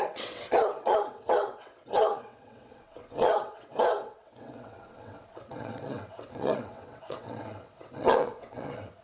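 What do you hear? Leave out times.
Basset hound barking repeatedly in short barks, often two or three close together.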